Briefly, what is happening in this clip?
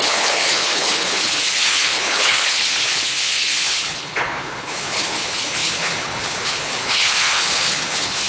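A loud, steady hiss of rushing air or spray.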